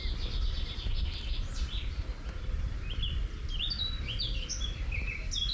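Small songbirds chirping and singing in quick runs of short high notes, growing busier from about three and a half seconds in, over a steady low rumble.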